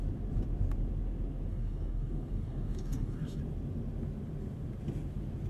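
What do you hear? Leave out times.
Steady low rumble of a car driving, heard inside the cabin: engine and tyre noise on the road.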